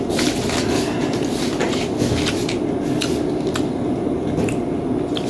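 Chewing of a packaged snack and light crinkling of its plastic wrapper: scattered small clicks and crackles over a steady low hum.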